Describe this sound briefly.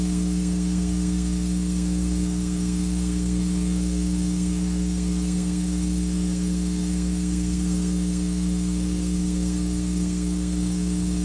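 Steady electrical hum with an even high hiss and nothing else: the noise floor of a blank recording.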